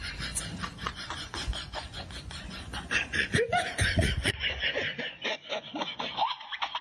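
Laughter, a quick run of repeated ha-ha sounds that cuts off sharply about seven seconds in.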